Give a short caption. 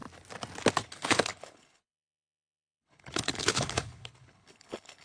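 Knife slicing lengthwise into a raw eggplant.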